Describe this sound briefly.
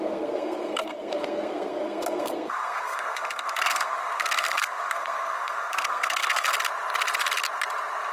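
A hand file scraping along a wooden hammer handle in short strokes, in groups with pauses between, over a steady background hum.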